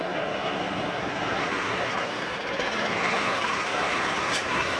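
Highway traffic: a steady rush of tyres and wind, swelling a little past the middle as a box truck passes close alongside, with a brief tick near the end.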